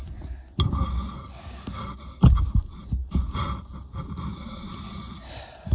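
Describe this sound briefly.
Hands kneading and pressing a soft foam slime: squishing and handling noise with irregular low thuds.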